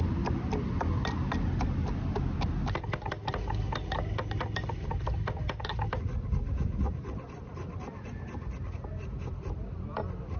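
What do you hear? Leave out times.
Garlic being pounded.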